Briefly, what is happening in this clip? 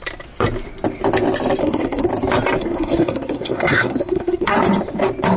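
Stainless steel camping cook-set pieces clinking and scraping as a nested kit is unscrewed and taken apart.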